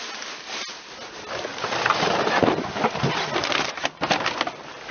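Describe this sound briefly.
Digging through trash in a dumpster: cardboard and plastic packaging rustling and crunching in repeated louder bursts, with scattered clicks and knocks.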